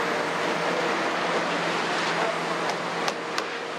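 Kobelco 350 excavator's diesel engine running steadily under load as it lifts a full bucket of soil and swings it toward a dump truck. A few sharp knocks come about three seconds in.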